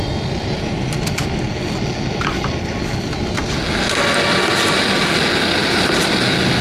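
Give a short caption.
A steady low rumble throughout.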